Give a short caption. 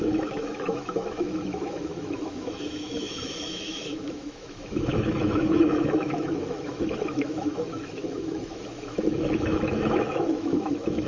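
Scuba regulator breathing underwater: a brief hissing inhale.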